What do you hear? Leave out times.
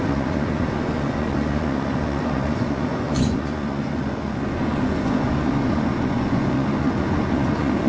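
Inside a Mercedes-Benz articulated city bus while it drives: a steady drivetrain hum with road noise.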